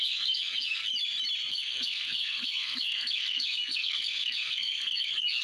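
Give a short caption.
Barred rail calling.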